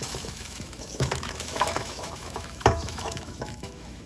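Chopped carrot and beet pieces tipped into a saucepan of boiling water: irregular splashes and knocks against the pot over the steady bubbling. A sharp knock with a brief ring comes about three seconds in.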